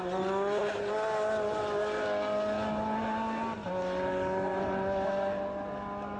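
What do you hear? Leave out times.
Renault Clio race car's engine running hard under load.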